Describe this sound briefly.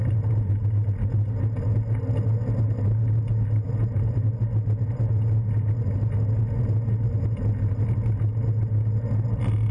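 Steady low rumble of a bicycle ride picked up by a handlebar-mounted GoPro Hero 2: the ride's wind and road noise.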